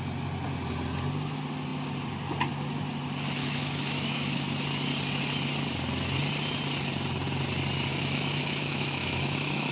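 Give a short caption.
JCB backhoe loader's diesel engine running steadily under load while the backhoe digs into rubble.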